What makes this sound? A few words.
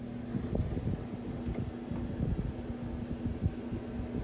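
footsteps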